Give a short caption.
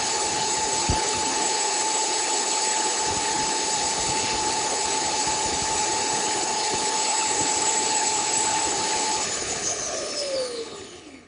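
Jetfan 80mm V3 electric ducted fan, driven by a HET 700-83-1445 motor on 12S, running at full throttle with a steady loud rushing whine and a high tone, drawing about 130 amps.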